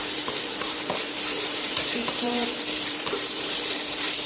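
Eggs sizzling in hot oil in a nonstick wok while a spatula stirs and scrapes them around, with a few light taps of the spatula against the pan.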